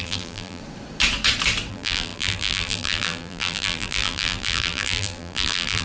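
Typing on a computer keyboard: a few scattered keystrokes, then a quick run of several a second from about a second in, as a web address is typed.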